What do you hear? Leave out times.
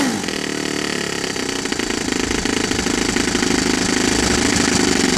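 Saito FA-65 four-stroke glow engine running on a model airplane on the ground.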